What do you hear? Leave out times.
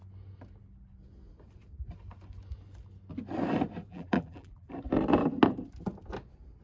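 An adhesive-backed strip being pulled from its roll, handled against a metal speed square and cut with a utility knife.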